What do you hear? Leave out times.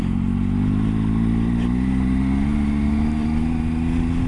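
Triumph Tiger 800 XCa's three-cylinder engine pulling hard on a loose gravel track.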